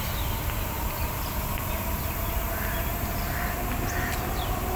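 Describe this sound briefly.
Outdoor ambience: scattered short bird chirps over a steady low rumble.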